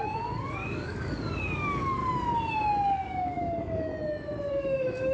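Police patrol car siren wailing: it rises in pitch to a peak about a second in, falls slowly over about four seconds, then starts rising again near the end.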